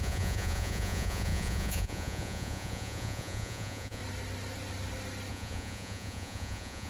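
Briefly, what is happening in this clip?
A 2012 Chevrolet Equinox's 2.4-litre four-cylinder engine starts abruptly and runs steadily, its exhaust newly fitted with a replacement catalytic converter.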